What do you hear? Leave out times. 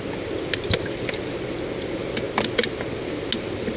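Handling noise of a plastic cup and a small bottle: scattered light clicks and taps as the bottle is tipped over the cup.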